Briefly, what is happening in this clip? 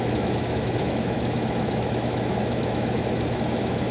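Miller E2 furnace running: a steady low hum with a dense mechanical drone beneath it, unchanging throughout.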